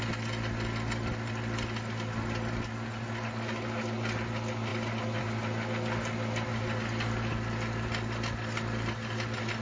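Tractor engine running steadily, driving a PTO post hole digger whose auger is boring into hard, rocky ground, with a rattling clatter on top of the engine hum.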